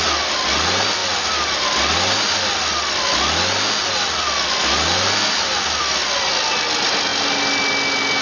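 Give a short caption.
Forklift engine running steadily.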